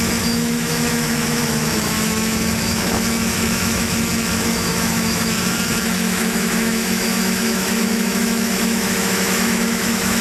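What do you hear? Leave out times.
DJI Flamewheel 450 quadcopter in flight, heard from a camera on its own frame: the brushless motors and propellers make a loud, steady buzzing hum. Its pitch shifts slightly a few times as the throttle changes.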